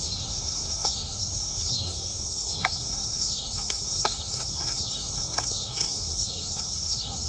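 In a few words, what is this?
insects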